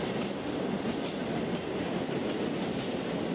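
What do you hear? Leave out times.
Freight train of open wagons rolling past at speed: a steady rumble of steel wheels on rail with clickety-clack.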